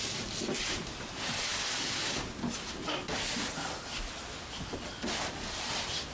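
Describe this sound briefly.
Rustling, rubbing and light knocks of belongings being handled and packed.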